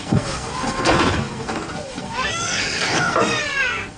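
An infant crying in wails, faint at first, with a long, louder wail from a little past two seconds in that rises and then falls away. A soft thud comes about a third of a second in.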